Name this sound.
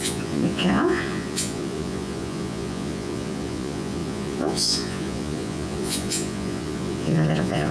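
scissors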